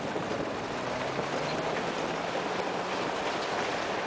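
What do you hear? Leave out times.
Car driving fast over rough, stony ground: the engine runs under wind buffeting the microphone, with many small knocks and rattles from the bumpy ride.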